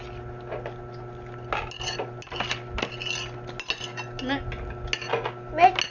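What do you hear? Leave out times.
Metal spoon clinking and scraping against a plate in short, irregular taps as rice is scooped up.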